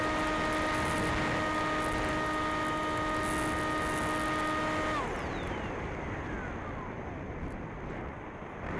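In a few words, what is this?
RC plane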